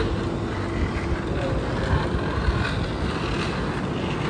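Steady background hubbub of a crowded competition hall: a constant mechanical-sounding hum with faint, indistinct voices.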